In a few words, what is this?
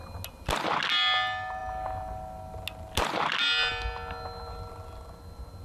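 pistol and steel target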